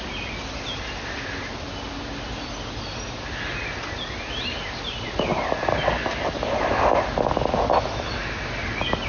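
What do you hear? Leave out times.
Small birds chirping in the background throughout.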